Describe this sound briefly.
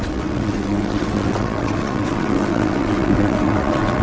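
Chairlift machinery running: a steady mechanical hum with a low drone underneath.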